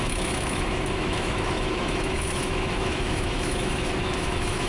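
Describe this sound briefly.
Interior of an express bus cruising on the highway: a steady drone of engine and tyre-on-road noise with a constant whine running through it. A few brief rattles come from the cabin.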